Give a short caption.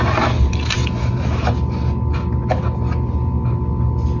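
Cardboard toy box being handled and turned over.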